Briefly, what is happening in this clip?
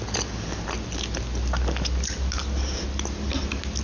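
Close-miked eating into a clip-on microphone: spoonfuls of tomato soup, bites of toasted shawarma and fries, and chewing. Many short wet mouth clicks and crunches.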